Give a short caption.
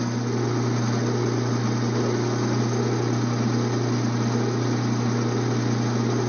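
Small Atlas metal lathe running steadily, its motor and drive making a constant hum.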